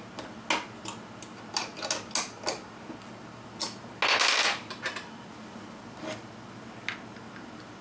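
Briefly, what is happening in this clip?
Scattered small metallic clicks and clinks of an aluminium lathe headstock, its fittings and a hex key being handled on a wooden bench during assembly.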